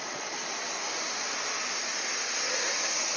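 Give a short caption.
Helicopter turbine engine running.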